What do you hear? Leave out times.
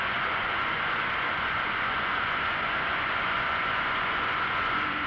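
Toyota GT86 driving at speed, heard from a camera mounted low on the outside of the car: steady, loud wind and tyre noise covers almost everything. The car's flat-four engine note comes through faintly, rising and falling a little with the throttle.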